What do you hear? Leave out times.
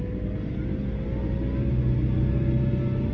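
John Deere 4066R compact tractor's diesel engine and hydrostatic drive running as the tractor picks up speed, heard from inside the cab, with a whine that rises slowly in pitch.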